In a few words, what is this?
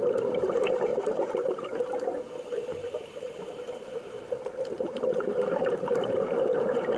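water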